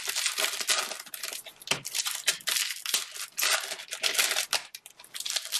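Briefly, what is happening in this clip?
A stack of Bowman baseball cards handled and flipped through by hand: quick, irregular rustles, flicks and slaps of stiff card stock.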